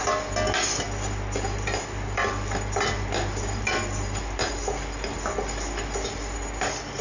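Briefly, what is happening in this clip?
A steel spoon stirring and scraping dry horse gram and moong dal as they roast in a stainless steel pan, the seeds rattling against the metal in frequent, irregular scrapes and clicks.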